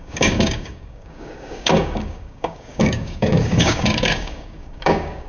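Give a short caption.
Matador Bull-Lock steel trailer-hitch lock being worked onto the tow ball by hand: a series of irregular metal knocks and clicks as the lock body and its mechanism are handled and seated.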